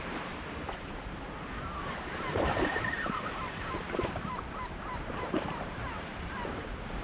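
Calm sea lapping and wind on the microphone while a spinning reel is wound in. A few short knocks, and a brief high squeak about two and a half seconds in.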